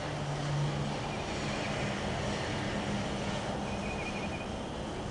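Freight train rolling past: a steady rumble of wheels on rail, with a faint high squeal twice.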